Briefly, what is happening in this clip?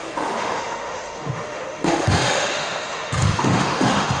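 A tennis rally on a hardwood sports-hall floor.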